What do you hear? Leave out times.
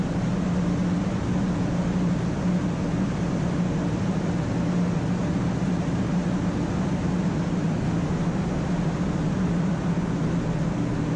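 Steady running noise inside the passenger cabin of a 500-series Shinkansen: an even low hum over a rushing wash of air and rail noise.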